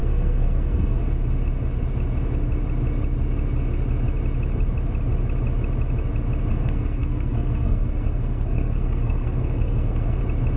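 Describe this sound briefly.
Diesel engine of a New Flyer D40-LF transit bus idling, a steady low hum heard from inside the passenger cabin.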